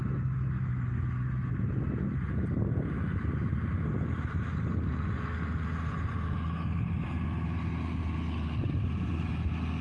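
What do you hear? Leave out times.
Claas farm tractor's diesel engine running steadily under load while tilling a muddy rice paddy.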